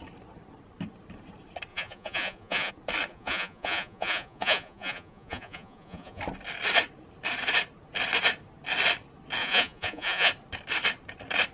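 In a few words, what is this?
plastic gears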